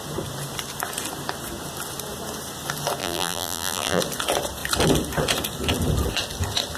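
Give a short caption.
A cat chewing and biting into a whole raw rat.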